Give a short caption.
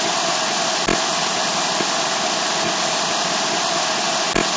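Loud, steady harsh noise like heavy static.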